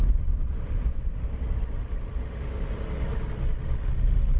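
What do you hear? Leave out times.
A Deutz-Fahr Agrotron 150 tractor's six-cylinder diesel running under load as it pulls a four-furrow plough through the soil.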